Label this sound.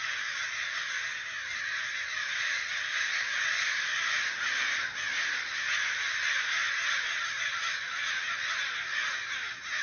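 bird flock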